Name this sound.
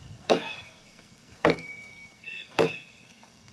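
axe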